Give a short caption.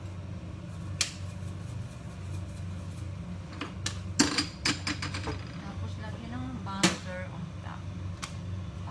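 A steady low hum with scattered sharp clicks and knocks of a frying pan and utensils being handled on a gas stove.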